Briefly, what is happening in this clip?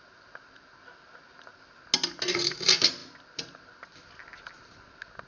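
Steel pot of foamy liquid simmering on the stove, with faint scattered ticks and pops.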